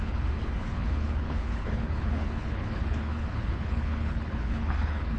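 Refrigerator compressor running with a steady low hum and hiss, working again and drawing about 0.8 A after being plugged into the wrong voltage, its overload protector having saved it.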